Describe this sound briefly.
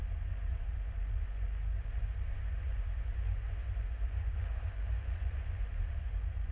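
A car driving, heard as a steady low road rumble with tyre noise.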